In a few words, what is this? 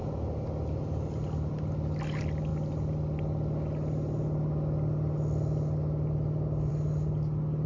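motorboat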